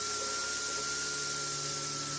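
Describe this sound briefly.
Angle grinder working steel saw blade.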